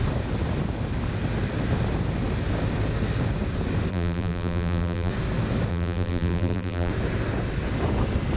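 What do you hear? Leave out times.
Wind buffeting the camera's microphone on a Honda Vision 50cc moped scooter riding along a country road, a dense, fluttering rush with the vehicle's running noise underneath.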